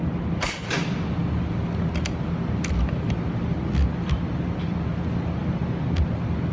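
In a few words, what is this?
air rifle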